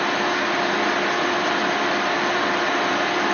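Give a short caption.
Steady fan noise with a faint constant hum from the tattoo-removal laser equipment running between pulses, with no laser snaps.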